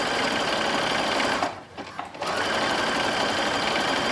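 Computerized home sewing machine running steadily as it topstitches elastic onto stretch fabric with a triple step zigzag stitch. It stops briefly about two seconds in, then starts stitching again.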